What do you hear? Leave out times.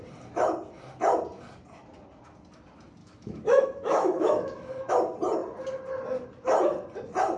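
Shelter dogs barking in four bouts of several quick, sharp barks.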